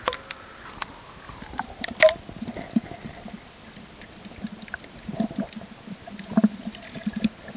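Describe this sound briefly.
Underwater sound heard through a waterproof action-camera housing, muffled, with a few scattered sharp clicks and knocks.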